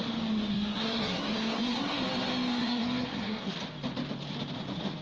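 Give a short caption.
Volvo 940 rally car's engine heard from inside the cabin, running hard through the gears on gravel. Its note climbs and breaks again and again, over a steady hiss of gravel and road noise.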